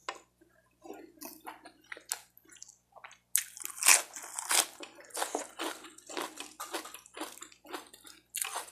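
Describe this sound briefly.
Close-miked eating sounds: chewing fried rice and crunching raw lettuce leaves, with many short wet clicks and smacks of the mouth.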